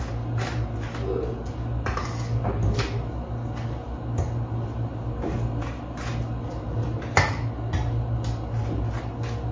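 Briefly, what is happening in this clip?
Yogurt-and-spice marinade being mixed in a stainless steel bowl: irregular clinks and taps against the metal bowl.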